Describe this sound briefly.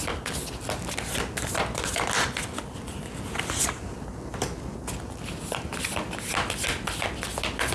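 Tarot cards being handled and laid out on a table: a long run of irregular sharp card snaps and light taps, some coming in quick clusters.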